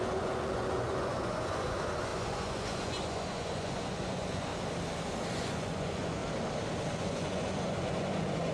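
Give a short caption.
Jet engines of a Boeing 737-800, CFM56-7B turbofans, running at low taxi power as the airliner taxis past: a steady loud rush of engine noise.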